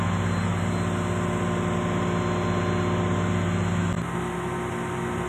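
Steady machinery hum of a ship's accommodation air-conditioning compressor running. Its lowest part drops away about four seconds in.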